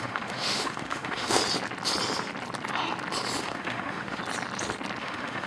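Slurping rice noodles in short bursts, several times, with chewing in between, over a pot of spicy soup bubbling steadily on the heat.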